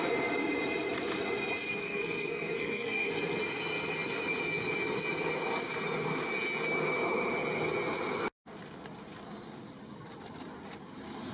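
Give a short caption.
Jet engines of a Ukrainian Air Force Sukhoi Su-27 rolling along the runway, with several high turbine whines sliding slowly down in pitch.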